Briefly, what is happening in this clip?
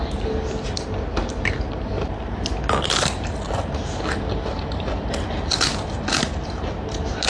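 Eating sounds: a series of sharp, crunchy bites and chewing on crisp food, coming in clusters, over a steady low background hum.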